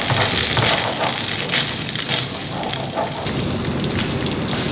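Thick curry sauce sizzling and crackling in a frying pan on the heat, with a wooden spatula stirring through it at first.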